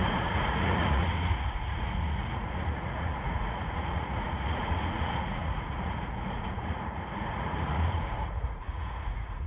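Wind rushing over the microphone of a skier's action camera, with skis hissing and scraping over packed snow during a downhill run. The rush eases about eight seconds in as the skier slows.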